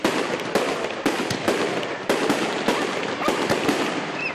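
Aerial firework shells launching and bursting in a rapid string of sharp bangs, about three or four a second, over a continuous crackle.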